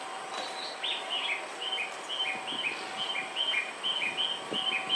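Quick run of short bird-like chirps, switching back and forth between two pitches several times a second, over a steady background hum.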